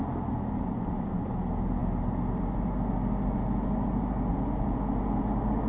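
Steady road and engine noise inside the cabin of a Mitsubishi Delica D:5 driving along a road, a low, even drone.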